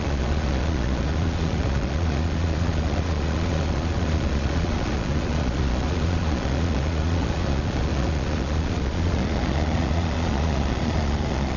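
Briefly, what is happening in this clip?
Light aircraft's engine and propeller droning steadily, heard from on board in flight.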